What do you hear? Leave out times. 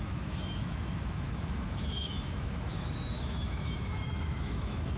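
Steady city road traffic: motorcycles, auto-rickshaws, cars and a bus running through a roundabout.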